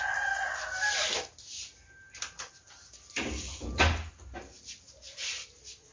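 A rooster crows once, a drawn-out call of about a second and a half. Loud, close knocking and rustling follows around the middle, the loudest sound.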